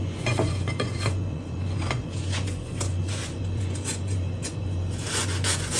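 A long kitchen knife sawing through a homemade bread bun on a wooden cutting board: a quick run of short, uneven rasping strokes as the blade cuts through the crust and crumb, over a steady low hum.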